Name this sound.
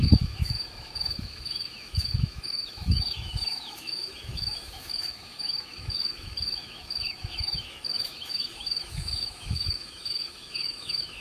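cricket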